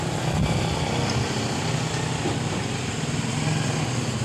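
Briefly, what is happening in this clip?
Passing road traffic.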